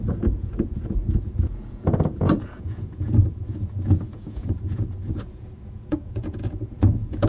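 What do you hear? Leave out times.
Light plastic clicks and knocks as freezer shelf rails are fitted back into a refrigerator's freezer compartment, with three sharper snaps spread through.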